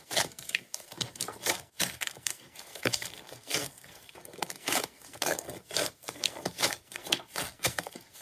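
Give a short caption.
Slime being kneaded and squeezed by hand in a bowl, giving a dense, irregular run of short wet squelches and clicky pops.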